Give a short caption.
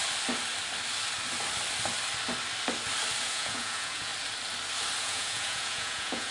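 Chicken and tomato masala sizzling in hot oil in a non-stick frying pan while a wooden spatula stirs it, with light scrapes and irregular knocks of the spatula against the pan.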